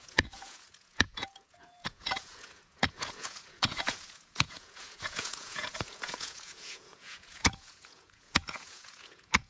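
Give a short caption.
Pickaxe digging into stony soil around a large rock.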